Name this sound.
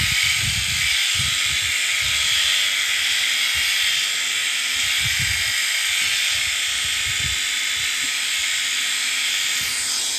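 sheep shears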